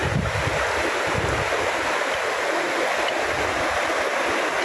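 Shallow river rapids rushing steadily over rocks and boulders.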